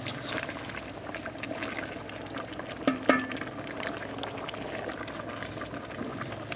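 Goat meat sizzling and bubbling in a large aluminium pot as a wooden spoon stirs it, with many small pops. The spoon knocks against the pot with a short ringing clank just after the start and twice more about two and a half seconds in.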